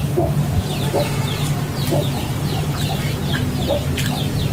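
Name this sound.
chicken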